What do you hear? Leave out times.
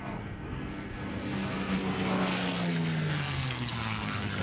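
P-51D Mustang's Packard Merlin V12 engine and propeller on a low flyby. The engine note builds up.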